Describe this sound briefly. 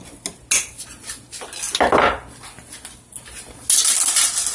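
Wire cutters snipping off the excess of a thin resistance wire, with a few scattered sharp metallic clicks and clinks.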